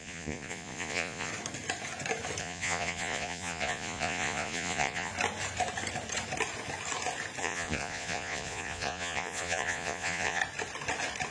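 A whisk beaten rapidly in a plastic bowl of pancake batter: a steady run of quick scraping and clicking strokes against the bowl.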